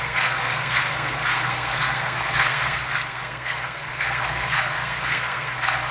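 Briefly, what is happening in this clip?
Rotating steel drum of a guided nut-roasting machine turning, with a steady dense rattle of nuts tumbling off the internal guide vanes over a low hum from the drive.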